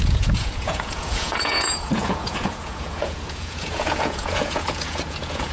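Scattered light metallic clinks and clicks as car brake pads and their hardware are handled, with a short flurry of clinks about one and a half seconds in.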